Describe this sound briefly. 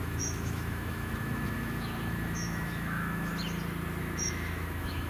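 Low, steady drone of a distant Airbus (Eurocopter) AS365 Dauphin helicopter approaching, under birds chirping.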